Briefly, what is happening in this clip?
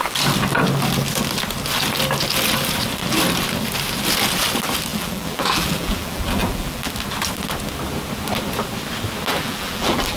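Dry twig kindling burning in a grill firebox, crackling with irregular sharp snaps and pops over a steady low hiss.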